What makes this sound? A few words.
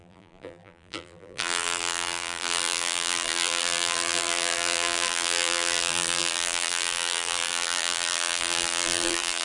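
power tool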